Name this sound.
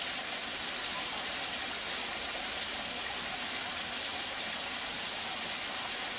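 running water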